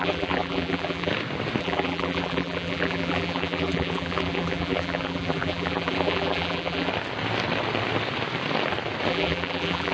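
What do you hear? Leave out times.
Heavy rain falling steadily on a wet paved street.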